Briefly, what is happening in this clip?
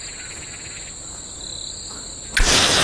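Crickets chirping steadily at night.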